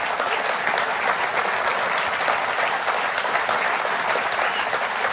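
A large seated audience applauding, a dense, steady clatter of many hands clapping that sets in abruptly.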